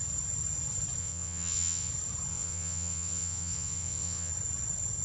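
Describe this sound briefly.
Steady high-pitched insect chorus, a continuous shrill buzz with no break, over a low steady rumble.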